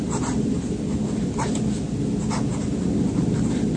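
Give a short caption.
Moonman Wancai Mini fountain pen writing cursive on paper: faint, irregular scratches of the nib with each stroke, over a low steady hum.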